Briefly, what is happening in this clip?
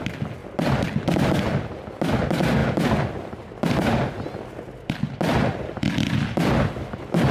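Aerial fireworks bursting overhead in a rapid, near-continuous barrage of bangs, with brief lulls.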